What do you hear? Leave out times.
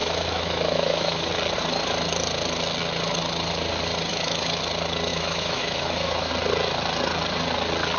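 Turbine helicopter running on the ground, its engine and main rotor giving a steady low hum with an even, slow beat from the rotor.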